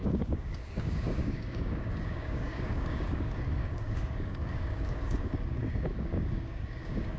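Wind buffeting a GoPro's microphone during a fast downhill bicycle ride: a dense, loud rumble of rushing air that drops away abruptly near the end.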